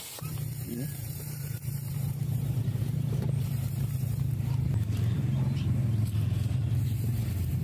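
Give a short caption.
A brief sizzle of food frying in a wok.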